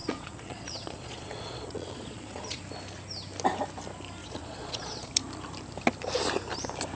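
A bird calling a short falling note again and again, roughly once a second. A few scattered clicks and soft knocks sound under the calls.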